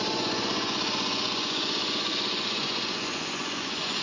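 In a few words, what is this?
motor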